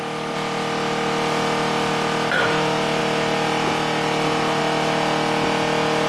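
Steady electrical hum of running workshop equipment, with a buzzy edge. A single sharp metallic click comes about two and a half seconds in.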